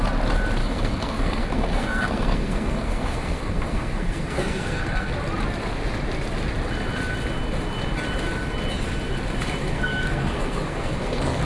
Taipei, Taiwan - Return home
Traditional New Year, A lot of people ready to go home, Taipei Main Station, MRT station entrances, Messages broadcast station, Zoom H4n+ Soundman OKM II